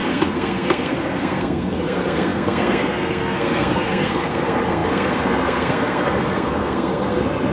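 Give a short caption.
Handheld propane torch burning with a steady hiss, heating a nail red hot.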